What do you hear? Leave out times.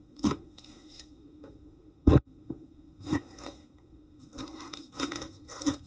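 Kitchen knife slicing red bell pepper on a bamboo cutting board.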